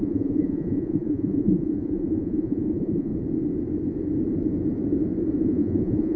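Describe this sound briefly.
Riding noise of a Yamaha NMAX scooter on a wet road.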